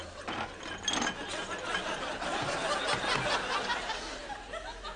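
Studio audience laughing and chuckling, with a couple of short knocks in the first second or so.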